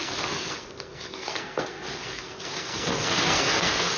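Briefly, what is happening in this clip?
Packing wrap rustling and crinkling as an electric guitar is unwrapped from its box.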